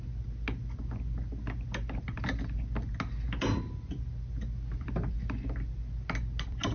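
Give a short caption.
Screwdriver turning the mounting screws of a metal bias binder attachment on a sewing machine bed: many small metallic clicks and scrapes, with two louder knocks along the way.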